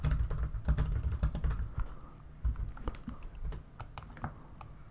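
Typing on a computer keyboard: a run of quick key clicks with a couple of short pauses.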